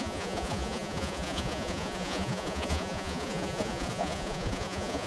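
Steady rain falling, an even hiss with a few faint light ticks scattered through it.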